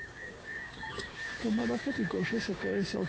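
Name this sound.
lion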